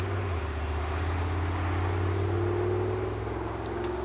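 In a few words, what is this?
honeybees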